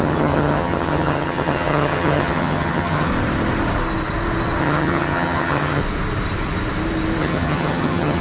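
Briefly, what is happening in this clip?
Engine and road noise of a 2012 Hyundai Genesis R-Spec's 5.0-litre V8 running on E85, heard from inside the cabin at highway speed.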